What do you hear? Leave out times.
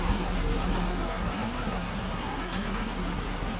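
Steady hum and hiss of an idling car heard from inside its cabin.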